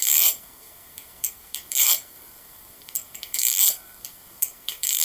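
Balisong (butterfly knife) clone being flipped: the handles and blade clack together in four short metallic rattles about a second and a half apart, with light clicks between. The pivot bushings are freshly cleaned and oiled, the oil worked in.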